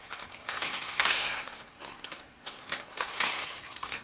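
Small plastic Lego accessory pieces clicking and clattering onto a hard tabletop as a bag of them is emptied, with a brief rustle of the plastic bag about a second in.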